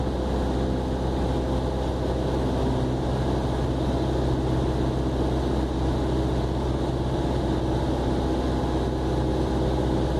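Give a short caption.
Aircraft engine and airflow noise heard from inside the aircraft on final approach: a steady low drone with a constant hum and no change in pitch.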